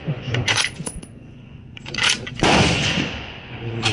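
A Husqvarna M38 6.5x55 Swedish Mauser fitted with an MAE 6-30 ST suppressor fires one shot about two and a half seconds in, a sharp crack with a short decaying tail. Before it, a run of metallic clicks and clinks, typical of the bolt being worked and a spent case ejecting.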